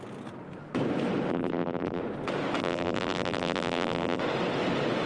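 Gunfire and stun-grenade blasts from a police assault on a building: two sharp bangs about a second and a half apart, each followed by a long reverberating wash of noise.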